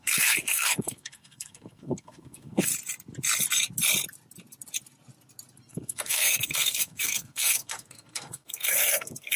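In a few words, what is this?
chain hoist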